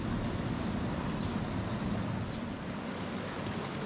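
Steady rushing noise of steaming hot-spring water running down a stone channel, with a few faint splashes.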